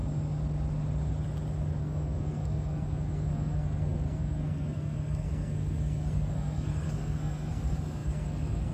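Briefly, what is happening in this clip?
Van engine and road noise heard from inside the cabin.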